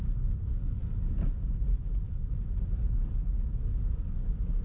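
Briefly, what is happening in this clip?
Steady low rumble of a car driving slowly, its engine and tyres on the road.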